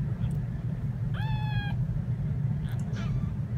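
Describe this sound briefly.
An 18-day-old kitten mewing.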